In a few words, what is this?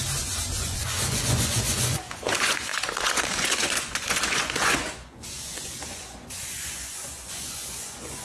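sponge scrubbing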